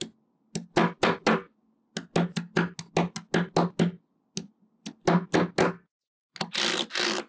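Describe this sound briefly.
Small magnet balls clicking as they snap together, in quick bursts of sharp clicks with short pauses between.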